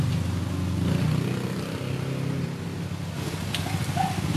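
A motor vehicle engine running steadily with a low rumble, and a single knock near the end.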